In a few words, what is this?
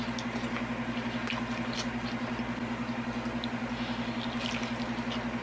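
chewing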